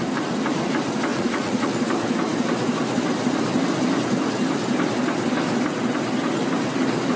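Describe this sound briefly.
Roland 704 four-colour sheetfed offset printing press running at production speed, about 12,500 sheets an hour: a loud, steady mechanical din with a fast regular clatter from the sheet feed and cylinders.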